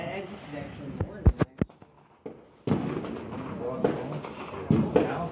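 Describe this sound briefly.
Consumer fireworks going off: several sharp cracks and pops.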